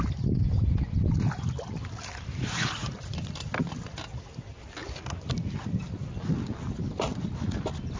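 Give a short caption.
Water splashing as a small hooked carp is played on the pole and drawn into the landing net.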